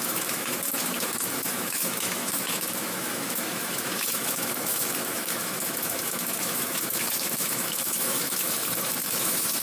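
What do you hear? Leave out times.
Bacon strips frying in hot fat in a frying pan: a steady sizzle thick with many small crackling pops.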